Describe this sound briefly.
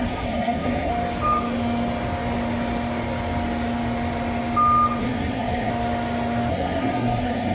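Kone elevator car descending: a steady two-tone hum from the car's drive and ventilation fan, with about five short single beeps spread out as it passes floors, and a few faint clicks.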